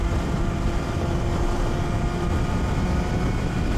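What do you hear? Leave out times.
BMW S1000RR's inline-four engine running at a steady highway cruise, under heavy wind and road noise.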